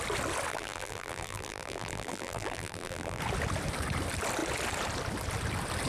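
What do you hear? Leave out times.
Small lake waves lapping and washing onto a stony shore.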